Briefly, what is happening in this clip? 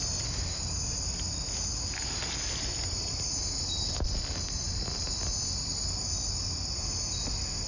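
Steady high-pitched chorus of night insects in the rainforest, with a few faint sharp clicks.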